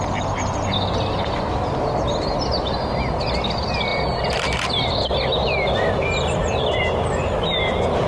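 Small birds singing and calling, many short chirps and sliding notes, over a steady low outdoor background rumble. A short double click comes about halfway through.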